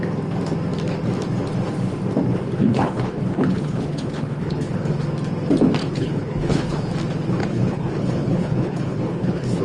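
Fake blood flicked from a plastic squeeze bottle onto a T-shirt: a few soft, short splats and squirts, the clearest about two and a half and five and a half seconds in, over a steady low hum of room noise.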